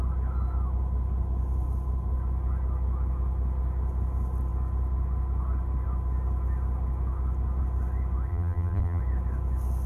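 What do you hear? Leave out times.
Fishing boat's engine running steadily: a constant low drone, with a thin steady whine above it.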